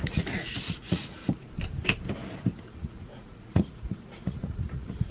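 Irregular plastic clicks and knocks from a lightweight camera tripod being handled, its head and fittings worked while trying to raise it, with a few sharper knocks spread through.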